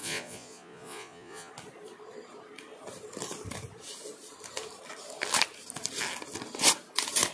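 Clear plastic packaging bag and paper leaflet handled by hand, crinkling and tearing in short irregular rustles that grow louder in the second half, the sharpest about five and six and a half seconds in.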